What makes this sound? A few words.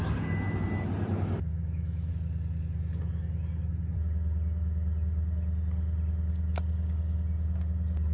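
truck engine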